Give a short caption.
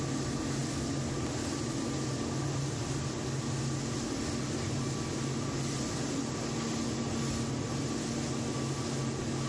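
Speedboat engine running steadily under way, a constant low drone with a steady rushing noise over it.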